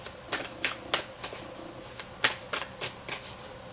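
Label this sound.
playing cards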